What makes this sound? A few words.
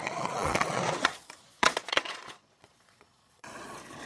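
skateboard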